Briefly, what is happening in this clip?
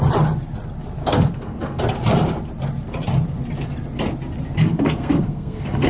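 Excavator's diesel engine running steadily at a low pitch.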